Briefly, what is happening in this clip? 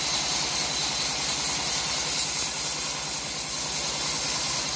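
Homemade bandsaw mill running steadily while cutting an old teak log.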